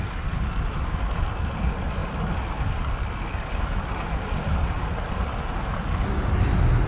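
Steady wind rush and road noise while riding a road bike along tarmac, the wind buffeting the bike-mounted camera's microphone with a constant low rumble.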